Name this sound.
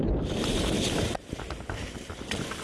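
branches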